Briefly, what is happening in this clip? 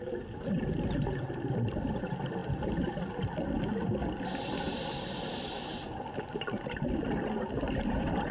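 Scuba regulator breathing heard underwater.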